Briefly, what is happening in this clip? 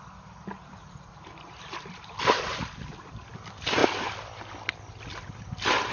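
Muddy water sloshing and splashing as a plastic bucket is scooped through a shallow ditch and tipped out, bailing the ditch.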